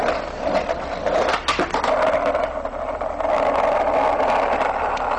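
Skateboard wheels rolling on pavement: a steady rolling rumble with a few sharp clacks about one and a half seconds in.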